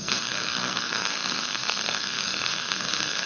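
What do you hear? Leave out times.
MIG welder arc crackling steadily while welding a joint in a steel exhaust pipe.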